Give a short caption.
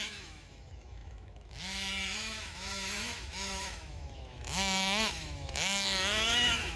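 Taylor RC (RCMAX) 40GT 40cc two-stroke engine in an RC buggy, driven hard in repeated throttle bursts.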